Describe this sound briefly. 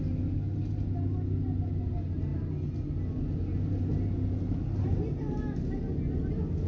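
City bus driving, heard from inside: the Volvo B290R's rear-mounted diesel engine runs under load, its pitch stepping up and down as it pulls through the gears.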